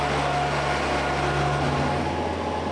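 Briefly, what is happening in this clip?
JR KiHa 47 diesel railcar's engine running as the train moves past along the platform.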